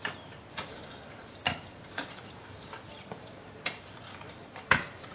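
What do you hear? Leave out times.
Chopping.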